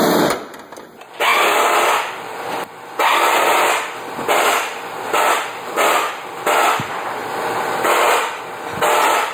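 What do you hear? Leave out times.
A 3/8-inch ratchet on an extension and spark plug socket clicking in repeated bursts as it is swung back and forth to loosen a spark plug.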